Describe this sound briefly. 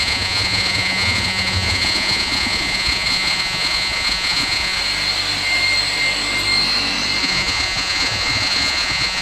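Electric car polisher running continuously with a steady high whine as its foam pad buffs a car's paintwork.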